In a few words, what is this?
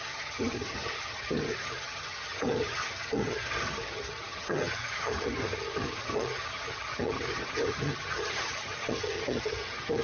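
stirring pan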